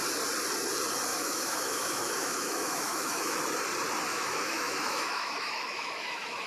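Steady rush of water from a small waterfall cascading over rocks into a stream. The hiss softens a little about five seconds in.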